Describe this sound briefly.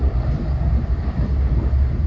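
Interior of an NJ Transit MultiLevel commuter coach at speed: a steady low rumble of wheels and running gear on the rails.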